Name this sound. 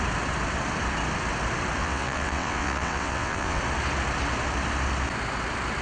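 traffic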